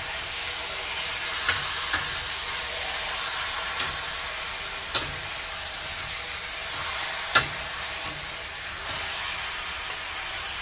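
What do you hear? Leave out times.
Chicken backs sizzling in hot oil and curry in a stainless steel pan: a steady frying hiss that slowly dies down. It is broken by occasional sharp clinks of a utensil against the pan as the pieces are turned.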